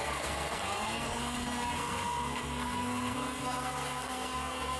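Cornell countertop blender switched on, its motor starting abruptly and running steadily as it purees a chunky mix of tomatoes, onion, coriander and a little water into a mushy salsa. The motor's whine settles within the first second.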